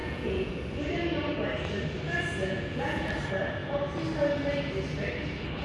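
Background voices talking over the low rumble of a Class 390 Pendolino electric train pulling out of the station.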